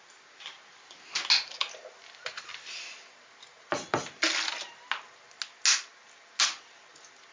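Plastic colander and bowl holding lettuce in water set down on a stone countertop: several separate knocks and clatters with water sloshing, the busiest stretch about four seconds in.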